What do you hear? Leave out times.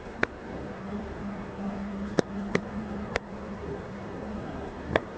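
Camera shutter-speed and ISO dial wheels being turned step by step.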